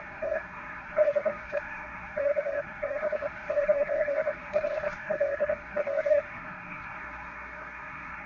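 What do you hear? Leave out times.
Shortwave receiver hiss from an ICOM IC-745 HF transceiver on 40-metre lower sideband.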